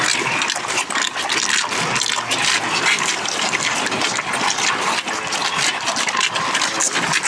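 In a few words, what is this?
calf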